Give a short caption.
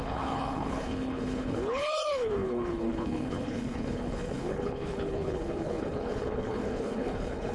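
Aprilia RS660's parallel-twin engine running at steady cruising revs under heavy wind rush.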